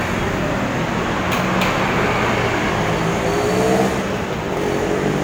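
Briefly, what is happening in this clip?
Steady engine hum of motor vehicles.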